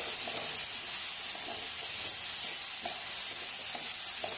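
Chopped vegetables and moong dal sizzling in hot oil in a kadhai as they are stir-fried with a spatula, a steady hiss with a faint stirring stroke every second or so.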